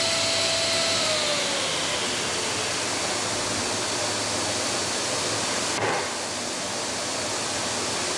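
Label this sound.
table saw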